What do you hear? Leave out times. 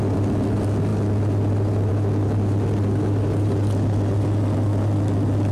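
Bombardier Q400 (Dash 8-400) cabin noise during takeoff climb: the Pratt & Whitney PW150A turboprops and six-blade propellers drone steadily at climb power. The drone is a strong, even low hum with a few higher tones above it, heard from inside the cabin.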